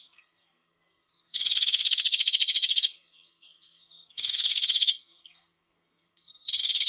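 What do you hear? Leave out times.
Prenjak lumut lure call.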